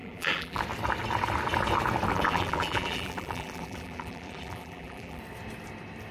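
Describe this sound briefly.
Chef's knife chopping garlic cloves on a wooden cutting board.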